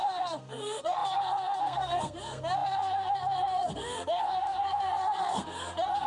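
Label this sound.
woman's voice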